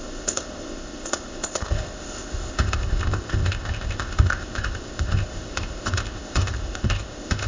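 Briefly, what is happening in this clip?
Typing on a computer keyboard.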